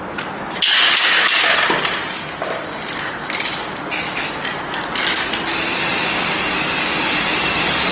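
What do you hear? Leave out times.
Gloss black paint being worked onto test surfaces by hand: short scraping, hissing bursts.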